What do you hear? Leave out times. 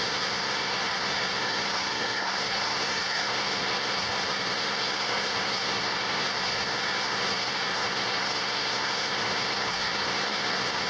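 Garrett TPE331 turboprop engines of a Sita Air Dornier 228 running at ground idle while the aircraft stands parked: a loud, steady whooshing noise with a high whine held on one pitch.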